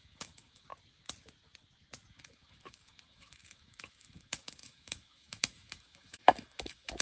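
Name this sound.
knocking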